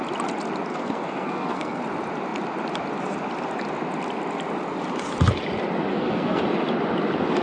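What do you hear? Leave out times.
Steady rush of a fast-flowing river, with a few short knocks.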